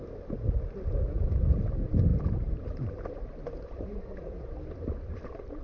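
Wind buffeting an outdoor microphone in gusts, over the low wash of a shallow stony river, with a few faint knocks.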